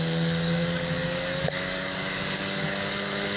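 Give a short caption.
Racing go-kart engine heard from on board, running hard throughout.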